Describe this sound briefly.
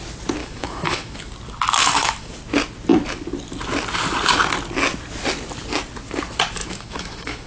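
Close-miked eating of McDonald's chicken nuggets: scattered bites, crunches and wet chewing sounds, with a few louder crunches.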